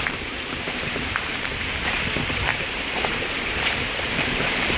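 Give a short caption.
Running water: a steady, even rush that lasts throughout.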